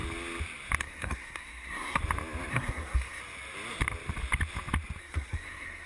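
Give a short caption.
Dirt bike engine revving up and dropping back again and again as it is ridden round a dirt track, with heavy wind buffeting on the microphone and short knocks throughout.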